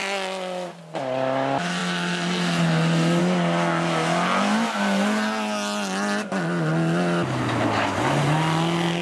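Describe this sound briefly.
Rally car engines revving hard through corners, the pitch climbing and dropping again and again with gear changes and lifts, over tyre noise on a wet, snowy surface. Several passes follow one another.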